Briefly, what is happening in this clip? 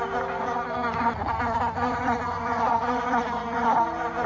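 Flying insects buzzing: several overlapping steady hums at different pitches that shift and come and go, with no pauses.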